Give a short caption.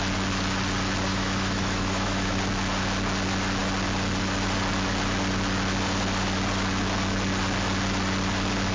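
Starflight ultralight trike's engine and propeller running steadily in cruise, a constant low hum with a rush of wind noise over it and no change in pitch or power.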